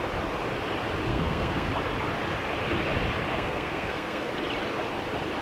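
Flowing river water giving a steady, even rushing noise.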